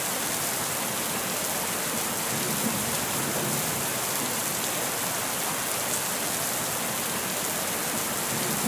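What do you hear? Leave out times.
Steady rain, a dense even hiss.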